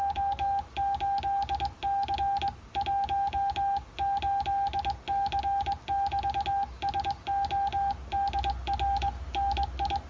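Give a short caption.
Morse code (CW) from an Icom IC-725 HF transceiver: a single steady beep keyed on and off in dots and dashes, with faint clicks at each element.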